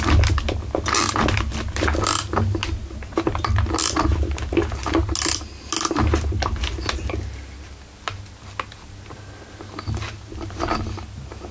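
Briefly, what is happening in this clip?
Bursts of metal-on-metal clicking and clattering from hand tools working on the stuck flywheel of a dismantled Husqvarna 44 chainsaw.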